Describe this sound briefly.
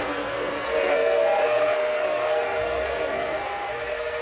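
Lionel model train running around the track, its wheels rumbling steadily on the rails.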